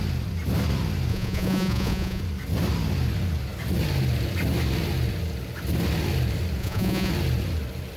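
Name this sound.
car engine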